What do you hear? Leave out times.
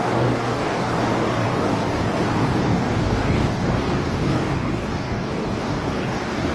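MTR M-Train running into an underground station behind platform screen doors: a steady rumble of wheels and traction motors as it slows to a stop.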